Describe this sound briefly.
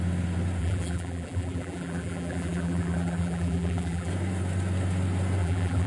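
Kubota DC70 Plus rice combine harvester, its Kubota V2403 four-cylinder diesel running steadily under load with a deep, even hum as it cuts and threshes lodged rice.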